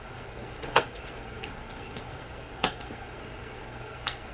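A trading card in a clear plastic sleeve being handled by hand, giving three short, sharp plastic clicks about a second apart, over a faint steady low hum.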